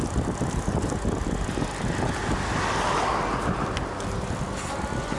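Wind rumbling on the microphone of a camera riding on a moving bicycle, over tyre and street traffic noise, swelling about halfway through. A few faint clicks.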